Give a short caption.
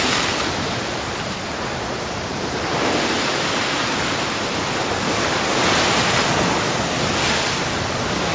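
Heavy surf driven by gale-force wind.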